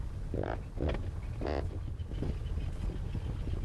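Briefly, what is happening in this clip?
Cats growling low at each other during a standoff.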